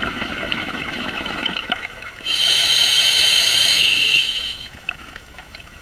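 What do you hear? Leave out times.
Scuba diver breathing through a regulator underwater, several breath cycles of hissing inhalations alternating with bubbling exhalations.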